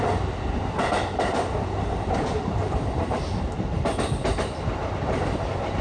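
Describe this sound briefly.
JR East E235-series Yamanote Line train pulling out and running, heard through an open window.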